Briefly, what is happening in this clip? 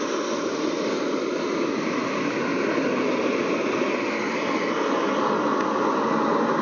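JetCat 200 model gas turbine in a BVM Ultra Bandit radio-controlled jet, running at low power while it taxis on the ground. It is a steady rushing hiss with a thin high whine that drifts in pitch.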